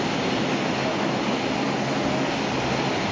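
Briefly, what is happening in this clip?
McDonnell Douglas MD-82 jet airliner on final approach, its two rear-mounted Pratt & Whitney JT8D turbofans giving a steady jet noise with a low hum running through it.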